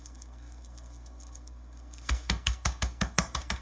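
Low room hum, then from a little over two seconds in a fast run of sharp taps, about seven a second, as a brisket is seasoned with a shaker of coarse salt and black pepper and a gloved hand.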